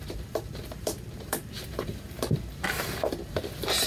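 Slime poked and pressed with fingers, giving short wet clicks and pops about twice a second. Near the end a crinkling of plastic rises.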